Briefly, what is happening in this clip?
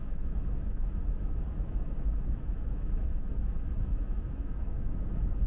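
Steady low rumble of a car being driven, heard from inside the cabin: tyre and engine noise.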